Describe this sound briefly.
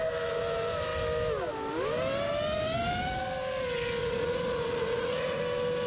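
FPV quadcopter's brushless motors and propellers whining.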